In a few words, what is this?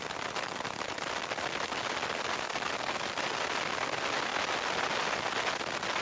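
airplane wind noise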